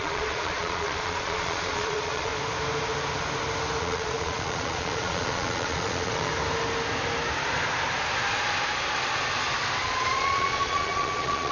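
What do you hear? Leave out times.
Airbus A340-600's four Rolls-Royce Trent 500 turbofans spooling up to takeoff thrust.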